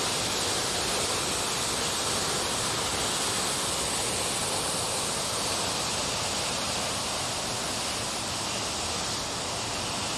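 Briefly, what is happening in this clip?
Floodwater pouring through a reservoir dam's opened spillway shutters, churning in a steady, loud rush of water.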